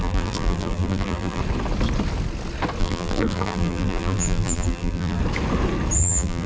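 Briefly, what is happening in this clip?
Mountain bike riding on a dirt singletrack trail: steady rumble of tyres and bike over the ground mixed with wind on the microphone.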